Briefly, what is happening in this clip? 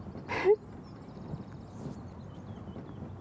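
A woman crying.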